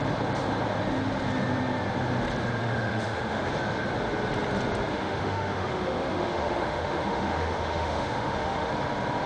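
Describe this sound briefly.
2002 Neoplan AN-460 articulated bus running under way on its Detroit Diesel Series 60 inline-six diesel and Allison B500R automatic transmission. The engine and drivetrain pitch rises and falls several times as it accelerates and shifts.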